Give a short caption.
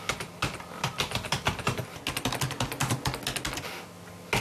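Typing on a computer keyboard.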